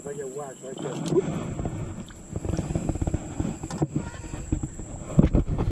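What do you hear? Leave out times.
Hooked largemouth bass thrashing and splashing at the water's surface beside the boat hull while it is fought in.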